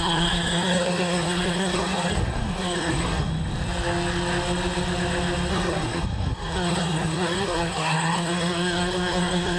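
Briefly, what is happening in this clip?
DJI Phantom 3 quadcopter's electric motors and propellers buzzing in flight. The pitch drifts up and down as the motors speed up and slow down.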